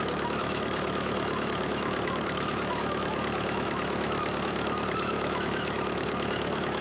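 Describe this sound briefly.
A 1955 International TD6 crawler's four-cylinder diesel engine running steadily as the crawler travels.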